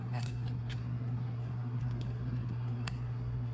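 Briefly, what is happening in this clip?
Metal clinks, taps and clanks of tanker hose fittings being handled and uncoupled, over a steady low machine hum.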